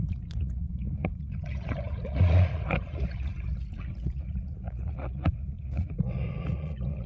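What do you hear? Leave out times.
Muffled underwater sound picked up by a submerged camera: a steady low rumble of moving water, with scattered clicks and knocks.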